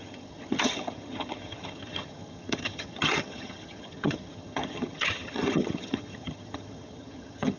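Wooden boards knocking and clattering as they are laid onto a lean-to shelter frame: a string of separate sharp knocks at irregular intervals, the loudest a little over half a second in and again around the middle.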